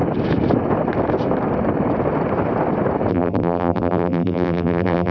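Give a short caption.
Dogsled running fast over packed snow at about 30 km/h: a steady rush of runner noise and wind on the microphone, with frequent small clicks and knocks from the sled.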